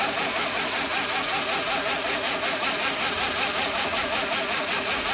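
2x72 belt grinder running at about 30% speed on its 2 hp AC motor and variable-frequency drive: a steady hum and belt noise with a whine that wavers up and down in a regular rhythm. The machine is vibrating quite a bit, which the owner suspects comes from the motor or the VFD, with part of it possibly from the belt.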